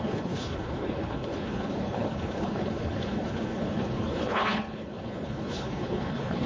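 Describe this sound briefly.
Inside the cab of an Isuzu Giga FVZ 285PS truck on the move: the diesel engine running steadily with road noise.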